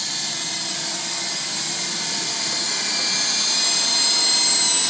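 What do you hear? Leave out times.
Syma S33 large-scale coaxial RC helicopter in flight: its electric motors and rotors make a steady high whine that wavers in pitch, swelling and fading in loudness.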